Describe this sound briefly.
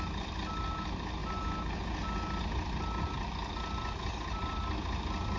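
Articulated single-deck bus reversing.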